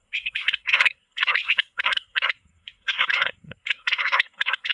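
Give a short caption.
Recorded quail (batair) calls of the kind played as a hunting lure.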